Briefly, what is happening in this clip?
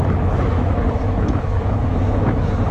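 Wind noise on the microphone of a bike-mounted action camera at road-racing speed, a steady low rumble mixed with road and tyre noise.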